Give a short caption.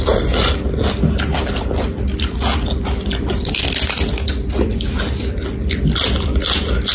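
Close-miked eating: crisp fried pork rinds (khaep mu) crunching loudly as they are bitten, in several bouts spread through, with quieter chewing of noodle salad between.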